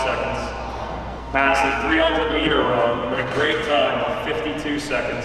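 A man speaking continuously, with a short pause a little under one and a half seconds in.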